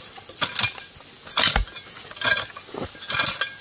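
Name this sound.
knocking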